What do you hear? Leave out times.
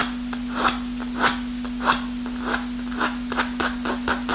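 Long natural fingernails tapping and scratching on a padded manicure armrest cushion.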